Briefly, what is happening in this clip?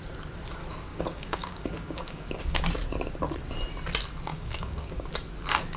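Close-miked eating: a person chewing and biting Indian bread and curry, with irregular wet mouth clicks and the odd crunch. A low steady hum lies underneath.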